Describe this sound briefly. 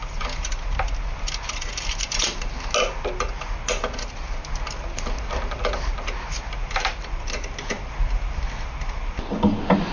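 Hand-tool work on a small engine's air cleaner: plastic cover and parts clattering, a cordless ratchet with a 10mm socket running on the bolts, and clicks from a screwdriver and wrench, in an irregular run of clicks and knocks.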